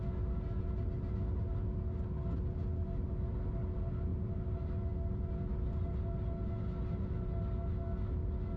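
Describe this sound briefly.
Car cruising at a steady speed: constant low road and wind rumble with a steady drone held at one pitch.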